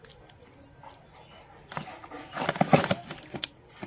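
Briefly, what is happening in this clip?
Cardboard parcel being opened by hand: packing tape ripped and cardboard rustling and scraping, with scattered knocks as small wooden pieces are set down on a concrete floor.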